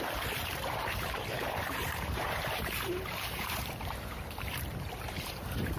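Wind rumbling on the microphone, with scattered rustles and clicks of handheld camera and fish handling.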